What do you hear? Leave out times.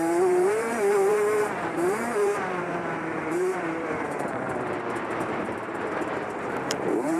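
Dirt bike engine heard on board while riding a motocross track.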